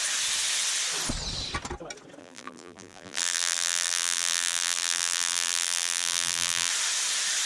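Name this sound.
angle grinder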